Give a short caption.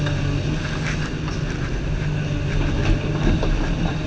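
Komatsu 350 excavator's diesel engine and hydraulics running steadily as the machine digs, heard from inside the cab.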